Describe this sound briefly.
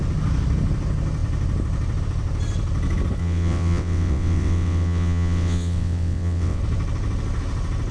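Engine of a small vehicle running steadily while it drives along, heard from on board, a low even rumble with road noise.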